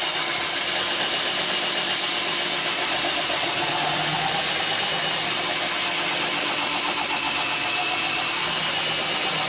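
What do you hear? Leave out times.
Cordless drill with a round abrasive head grinding out the inside of a coconut shell half.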